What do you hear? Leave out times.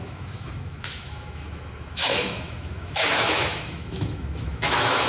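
Plastic bags rustling and crinkling in repeated short bursts, with occasional knocks and thumps from cardboard boxes being handled.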